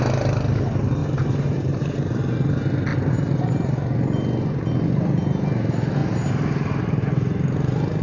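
A small motorcycle engine running steadily close by amid busy street-market bustle, with faint chatter in the background.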